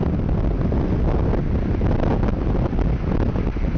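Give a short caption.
Heavy wind buffeting on the microphone of a Yamaha Mio M3 scooter accelerating at full throttle.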